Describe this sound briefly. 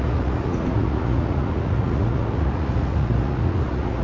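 A steady low drone from a running motor or vehicle.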